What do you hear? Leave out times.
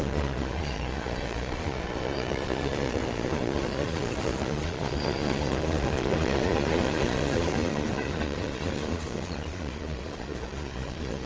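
Freight train cars (tank cars, covered hoppers and a coil car) rolling past, with steel wheels rumbling and clacking on the rail.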